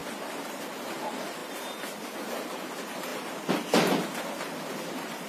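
Steady background hiss of room noise, with two short, scratchy noise bursts about three and a half seconds in.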